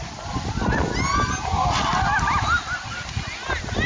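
Several high-pitched voices shrieking and cheering at once, a chorus of overlapping cries that starts about a second in and dies down after about two seconds, over wind rumble on the microphone.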